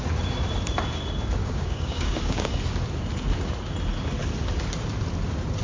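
Pigeons flying about indoors: a few wing-flaps and clicks, with several short high chirps, over a steady low rumble.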